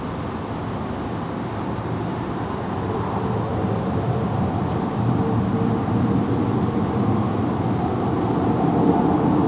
Soundscapes > Urban
Air North 737 take-off
Air North flight 702 to Edmonton and Calgary takes off from the north end of the runway at Erik Nielsen International Airport in Whitehorse, Yukon, around 7:00 a.m. on Sunday, August 17, 2025. The sound of commercial jets taking off from the airport is a very common sound in the Whitehorse valley; it can vary considerably depending on the weather and time of year. Gratuitous squirrel at the end. Recorded on a ZoomH2n in 150-degree stereo mode, at a Riverdale location approximately 1.5 kilometers east of the runway’s south end.